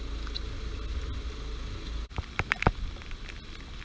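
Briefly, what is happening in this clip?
Wind rumbling on the microphone in a storm.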